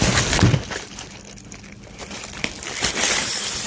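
Crinkling, rustling handling noise with a few sharp knocks in the first second, then scattered crackles.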